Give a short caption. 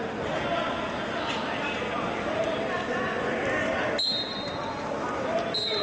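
Indistinct chatter and shouting of spectators and coaches around a wrestling mat in a gymnasium, at a steady level.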